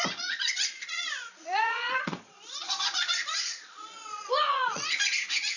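A baby laughing hard, in repeated high-pitched bursts of belly laughter and giggles.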